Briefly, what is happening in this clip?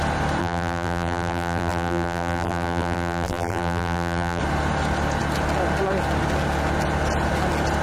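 Honda ST1300 Pan European's V4 engine running at a steady cruising speed on the move, an even, unchanging hum with no gear changes or revving.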